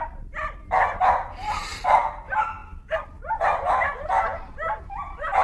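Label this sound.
dog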